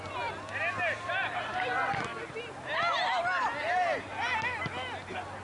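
Several voices shouting and calling at once across a soccer field, with a couple of sharp knocks, one about two seconds in and one about four and a half seconds in.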